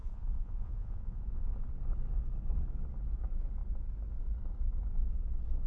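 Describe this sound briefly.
Car driving slowly across a dirt lot, heard from inside the cabin: a steady low rumble of engine and tyres.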